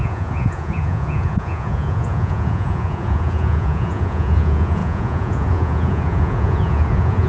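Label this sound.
fishing reel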